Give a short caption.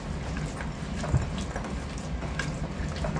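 Raw pork rib pieces being mixed by hand with their marinade in a glass bowl: soft wet squelching and small irregular clicks of meat against the glass.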